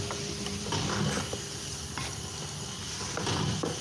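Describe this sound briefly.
Oil being scooped from a plastic bucket with plastic cups and poured into a stainless steel filler hopper. Scattered light knocks and clicks come from the scoops against the bucket and hopper.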